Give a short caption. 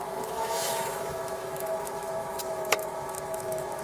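A few sharp metallic clicks and clinks as lug nuts are threaded on and snugged up on a refitted wheel.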